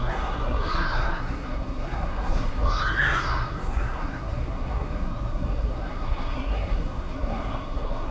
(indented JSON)
{
  "title": "St. Mary Abbots C of E Primary School, Kensington Church Ct, Kensington, London, UK - St. Mary Abbots playground time",
  "date": "2019-05-01 12:23:00",
  "latitude": "51.50",
  "longitude": "-0.19",
  "altitude": "18",
  "timezone": "GMT+1"
}